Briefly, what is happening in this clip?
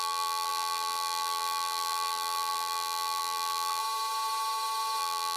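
Vintage Karger metal lathe running at 400 RPM while turning aluminium: a steady machine whine made of several held high tones.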